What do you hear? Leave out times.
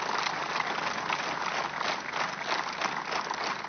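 A crowd applauding.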